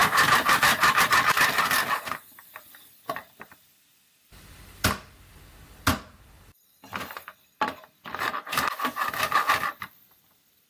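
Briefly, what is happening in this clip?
Prawns frying in a nonstick pan, stirred and scraped with a wooden spatula in several short bursts.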